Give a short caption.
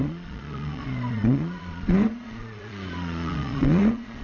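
2005 Honda Pilot's 3.5-litre V6 running with its muffler cut off.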